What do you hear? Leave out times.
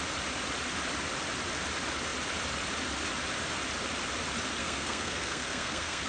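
Small rocky stream running over low cascades: a steady, even rush of water with no changes.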